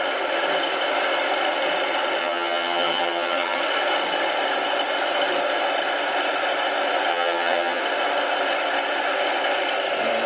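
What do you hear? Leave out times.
Indexable end mill with APMT 1003 carbide inserts cutting a metal block on a CNC mill: a steady, even scraping cut with several steady ringing tones in it. It is a slow-feed finishing pass.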